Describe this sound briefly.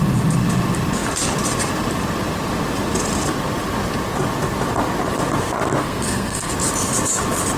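Small wooden pieces and masking tape being handled on a workbench: scattered light taps of wood on wood and short rustles of tape being pulled and pressed.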